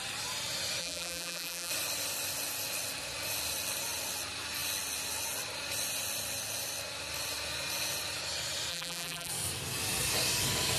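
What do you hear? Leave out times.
Handheld angle grinder with an abrasive disc grinding the chrome surface of a steel hydraulic cylinder rod.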